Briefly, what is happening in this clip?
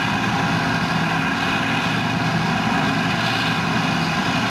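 John Deere combine harvesting soybeans.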